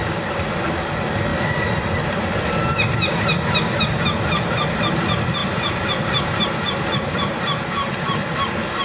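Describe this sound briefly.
Sea waves washing over a rocky shore, a steady low rush with some wind.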